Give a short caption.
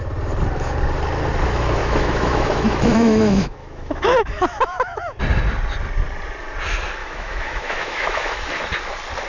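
Suzuki Van Van 125's single-cylinder engine running at low speed as the bike rides a muddy dirt track, with wind noise on the helmet microphone.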